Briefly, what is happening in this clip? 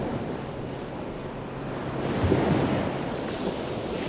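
Small waves washing in at the shoreline.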